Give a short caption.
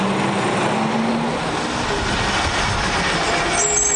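Autocar side-loading garbage truck running and pulling away, its engine revving up in rising sweeps as it gets moving.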